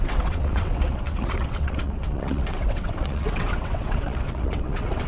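Wind buffeting the microphone in a steady low rumble, with small harbour waves lapping at the stony shoreline in many little splashes and clicks.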